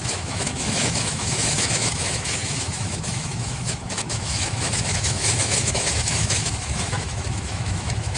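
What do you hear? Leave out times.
Plastic bags rustling and crinkling as they are handled, with irregular crackles over a steady high hiss.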